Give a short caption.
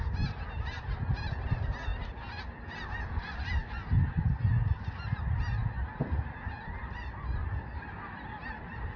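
A large migrating flock of geese calling overhead: a dense, continuous chorus of many overlapping honks.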